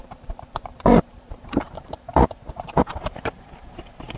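Electric desoldering gun's vacuum pump firing in short bursts of suction as it clears solder from a small capacitor's leads: one about a second in, then two sharper ones a little over a second later. Light clicks and taps from the tool and the circuit board being handled come in between.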